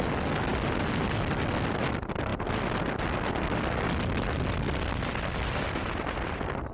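Loud wind rush on the microphone and road noise from a car driving at speed, cutting off sharply near the end.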